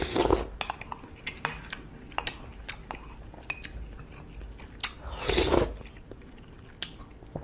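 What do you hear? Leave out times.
Slurping spoonfuls of beef seaweed soup with rice from a wooden spoon.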